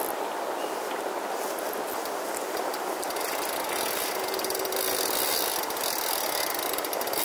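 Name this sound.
fishing reel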